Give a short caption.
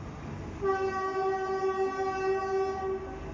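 Adif class 311 diesel shunting locomotive passing with a train of empty flat wagons, its engine and wheels giving a steady low running sound.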